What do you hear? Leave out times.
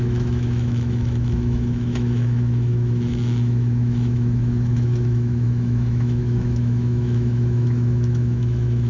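ATR 72-600's Pratt & Whitney PW127M turboprop and six-blade propeller at takeoff power, heard from inside the cabin: a loud, steady propeller drone with a deep hum and its overtones over a low rumble, through the takeoff run and liftoff.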